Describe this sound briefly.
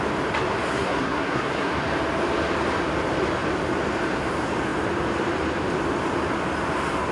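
Airbus A350-1000's Rolls-Royce Trent XWB-97 jet engines at taxi idle, heard from afar: a steady rumble with a thin whine held on one pitch.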